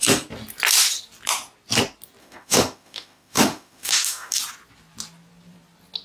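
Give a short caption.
Glitter-and-bead clear slime being squished, stretched and poked by hand, giving a long irregular run of sharp wet pops and clicks.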